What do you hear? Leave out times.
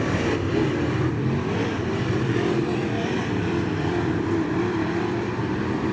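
Steel-block V8 engines of limited late model race cars running laps on a dirt oval, a steady, continuous engine drone with the pitch wavering as cars pass and go round the turns.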